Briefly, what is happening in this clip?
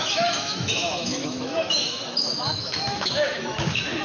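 Live basketball play in a gym: the ball bouncing on the court with scattered thuds, under players' and spectators' voices calling out.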